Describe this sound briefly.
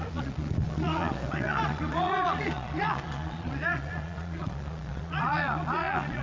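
Footballers shouting and calling to each other on the pitch during a match: several voices in short, rising-and-falling cries, with a few sharp thuds.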